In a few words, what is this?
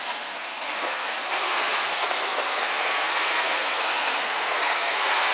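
sea waves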